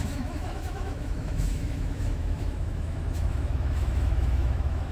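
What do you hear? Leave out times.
Scania R450's 13-litre inline-six diesel idling, a steady low hum heard inside the truck's cab.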